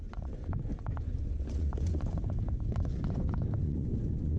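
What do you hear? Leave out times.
Mountain bike riding fast down a dirt singletrack: wind buffeting the microphone and a steady low tyre rumble, with frequent irregular clicks and rattles from the bike as it bounces over the trail.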